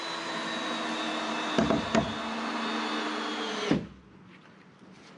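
Cordless drill running steadily at one speed, driving a screw into framing lumber, with a couple of sharp clicks midway. It stops abruptly about four seconds in.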